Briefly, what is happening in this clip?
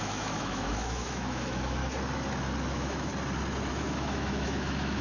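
Small farm tractor's engine running hard and steady as it drags heavy, mud-laden bridge mats out of the mire; the load is so heavy that the tractor barely moves.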